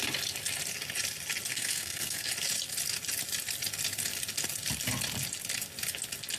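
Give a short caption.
Breaded pollock croquettes deep-frying in hot oil in a stainless saucepan.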